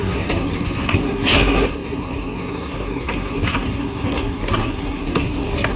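Automatic bottle-capping machine running: a steady mechanical hum with irregular clicks and clinks as bottles move through the starwheel and capping heads, and a short, louder burst of noise about one and a half seconds in.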